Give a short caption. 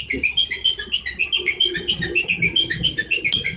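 Rapid high chirping from small birds.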